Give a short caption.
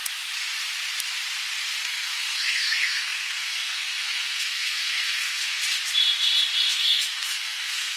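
A cotton towel rubbed over wet hair and scalp: a steady hiss of rubbing with several louder, harsher bursts of scrubbing along the way.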